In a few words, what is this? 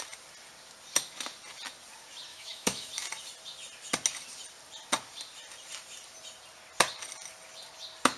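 hoe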